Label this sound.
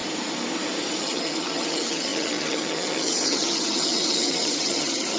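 machine noise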